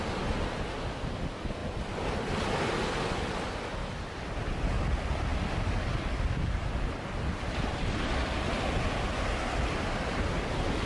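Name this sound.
ocean waves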